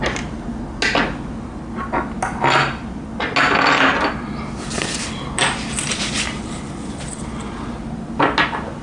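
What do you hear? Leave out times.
Small plastic camera-mount parts being picked up and set down on a wooden tabletop: scattered clicks and knocks, with a few short scrapes or rustles.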